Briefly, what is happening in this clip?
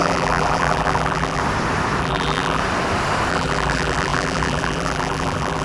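Road traffic noise: cars running nearby.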